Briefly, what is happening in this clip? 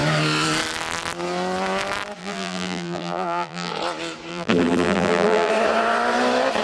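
Racing engines of single-seater hill-climb cars revving hard as they pass, the pitch climbing and dropping again and again through gear changes. Several passes follow one another, with abrupt changes where the footage cuts.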